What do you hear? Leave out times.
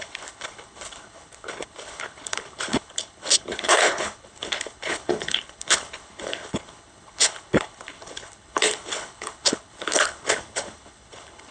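Hands squishing and stretching glossy slime: irregular sticky clicks and pops.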